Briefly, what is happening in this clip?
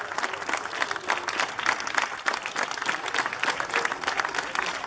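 A large crowd clapping steadily, many hands at once, with voices chattering faintly underneath.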